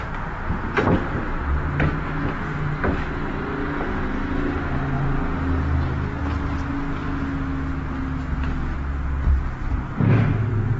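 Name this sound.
footsteps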